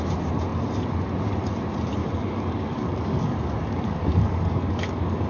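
Steady road and engine rumble heard from inside the cabin of a moving car, with a brief click about four and a half seconds in.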